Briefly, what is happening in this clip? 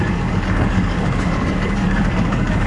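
Small motorboat's engine running steadily, with an even rushing noise over it.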